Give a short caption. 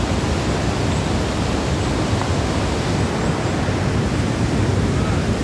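Steady wind rushing over a phone's microphone, an even roar heaviest in the low end, with no breaks.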